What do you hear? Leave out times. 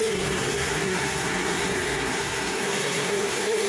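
Bissell PowerTrak Revolution upright vacuum switched on.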